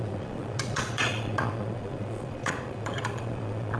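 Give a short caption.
Small metal parts clicking and clinking: steel guide pins and aluminium rollers being picked up, set down and fitted to a roller guide with an Allen key, as scattered sharp taps.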